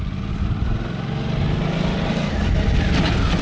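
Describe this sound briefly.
Suzuki V-Strom 650 XT's V-twin engine as the motorcycle rides toward a stationary ground-level camera and brakes to a stop, growing louder as it approaches.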